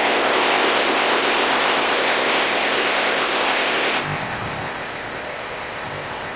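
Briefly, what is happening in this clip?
Creek waterfall and rapids in flood, swollen by heavy overnight rain: a loud, steady rush of white water.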